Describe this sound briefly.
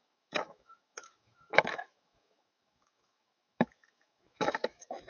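Rock pigeon pecking at peanuts and seeds on a feeder table: scattered sharp taps of beak on the tabletop.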